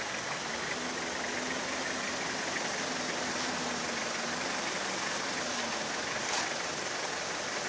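A vehicle engine running on a rough mountain road, under a steady rushing noise, with one short sharper sound about six and a half seconds in.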